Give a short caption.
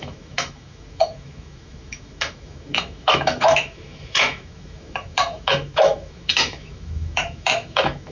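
Short, irregular clicks and pats of skincare being applied by hand: fingertips patting serum into the face and neck, and a glass dropper bottle being handled.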